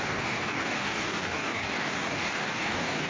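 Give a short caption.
Fast river rushing through whitewater rapids, a steady, unbroken wash of churning water.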